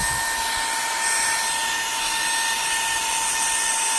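Black+Decker 16V lithium cordless handheld vacuum running at a steady pitch, a high motor whine over airy suction hiss, as it draws dust out of the pleats of a battery fan filter.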